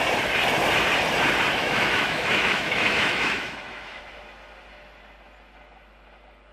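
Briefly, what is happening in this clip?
Class 91 electric locomotive and its train of Mark 4 coaches passing at high speed.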